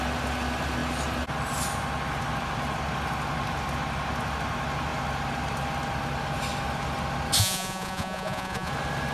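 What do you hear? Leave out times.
Fire engine's diesel engine running steadily, a low even drone.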